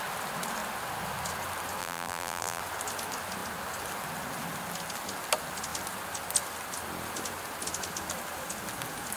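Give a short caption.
Steady rain hiss with scattered sharp ticks of raindrops striking a homemade clear plastic rain shield over a hummingbird feeder.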